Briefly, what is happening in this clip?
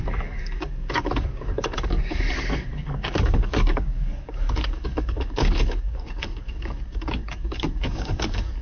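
Plastic interior trim clicking and knocking as the front storage cubby of a VW Golf MK7's centre console is pried loose and lifted out by hand: many scattered sharp clicks and rattles.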